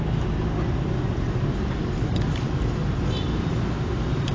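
Steady rumble of city street traffic, with a few faint clinks of a metal fork and spoon on a plate.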